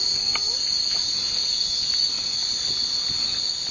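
Steady, unbroken high-pitched drone of cicadas singing in the trees, with a few faint tinkles of hanging glass wind chimes.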